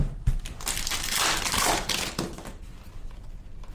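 Thin plastic trading-card pack wrapper crinkling while cards are handled. It comes as a run of irregular crinkles, loudest in a few sharp ones between one and two seconds in, then quieter.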